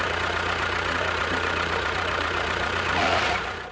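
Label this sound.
small motor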